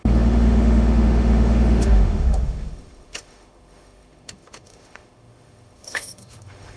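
Car engine running with a low, steady drone heard from inside the cabin, dying away about two to three seconds in. Light clicks and key jingles follow.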